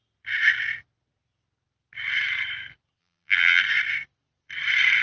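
Small DC motor and gears of a homemade wired remote-control car whirring in four short bursts, each about a second or less, as the controller's switches are pressed and released.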